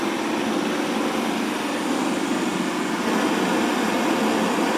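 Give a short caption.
Flat hand file rasping across the edge of a small steel wrench held in a bench vise: a run of quick strokes.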